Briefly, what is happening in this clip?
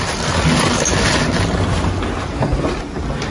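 Rustling and small clicks of objects being handled, with a plastic bag crinkling.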